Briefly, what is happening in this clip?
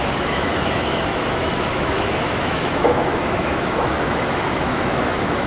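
Airbus A380 jet engines: a steady, loud rush of engine noise with a faint high whine above it as the airliner passes close during takeoff and landing.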